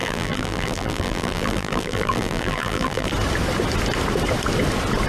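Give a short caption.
Underwater ambience heard through a submerged camera: a steady hiss sprinkled with scattered, irregular sharp clicks and crackles.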